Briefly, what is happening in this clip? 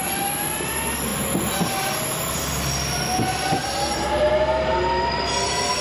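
Trains running close by: an Amagi Railway AR400 diesel railcar and a JR Kyushu 813 series electric train.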